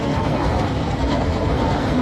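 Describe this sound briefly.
Soft, wordless vocal sounds between a mother and her baby at play.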